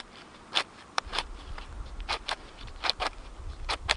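Knife spine scraping along a ferro rod in a series of short, sharp strokes, about two a second, over a low rumble that starts about a second in.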